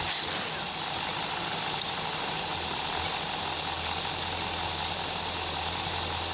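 Indmar 351 Ford V8 marine inboard engine idling steadily while its idle speed is being set, moving between about 650 and 800 rpm and settling near 650.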